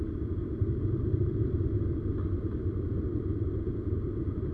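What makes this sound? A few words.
motorcycle engine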